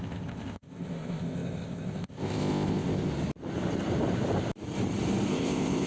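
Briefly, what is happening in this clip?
Outboard motor of a small fishing boat running steadily on the river, with wind on the microphone; the sound cuts off abruptly several times and resumes.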